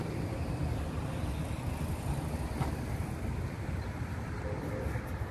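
Wind buffeting the microphone: a steady, gusting low rumble.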